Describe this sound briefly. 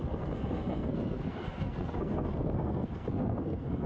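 Strong wind buffeting the microphone.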